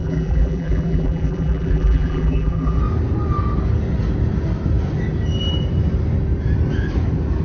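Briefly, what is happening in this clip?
Freight cars of a manifest train rolling past on steel wheels.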